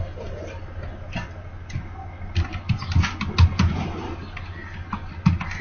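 Computer keyboard typing: irregular key clicks in short runs as a password is entered, over a low steady hum.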